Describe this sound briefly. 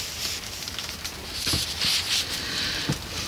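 Sleet and rain pattering on a small boat's cabin top, with scattered sharp ticks and a few clusters of louder, high-pitched pattering.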